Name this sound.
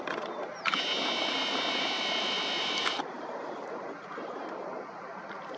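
camera zoom motor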